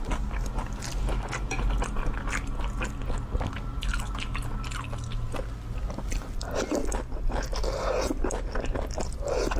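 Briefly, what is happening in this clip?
Close-miked eating of cold wide mianpi noodles with shredded raw carrot: wet chewing with crisp crunches from the vegetables, and noodles slurped into the mouth. There are a few louder slurps.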